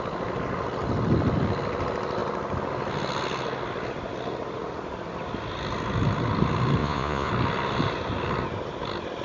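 Kubota M6040SU tractor's four-cylinder diesel engine running steadily as it works a flooded rice paddy with a rear rotary tiller.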